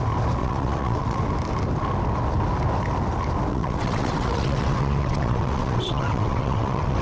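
Sport motorcycle on the move, heard from a camera riding along with it: the engine runs under a heavy rush of wind noise on the microphone, with a faint steady high tone.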